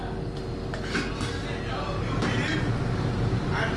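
Kitchen background: a steady hum under faint voices, with a few sharp knocks, two about a second in and two more past two seconds.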